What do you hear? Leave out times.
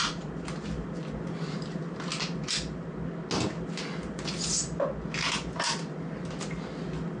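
Irregular clicks and clacks of camera gear being handled, as a camera is clipped on and off YC Onion Q1 quick-release mounts.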